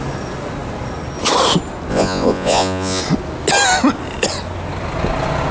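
A man coughing in a short fit, about half a dozen coughs over some three seconds, brought on by a drag on a cigarette.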